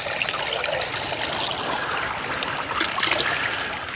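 Shallow creek water trickling, with water running into a GRAYL Ti GeoPress titanium cup held under the surface to fill it, and a couple of faint knocks.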